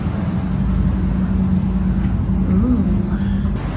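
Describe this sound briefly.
A steady low mechanical hum with a low rumble underneath.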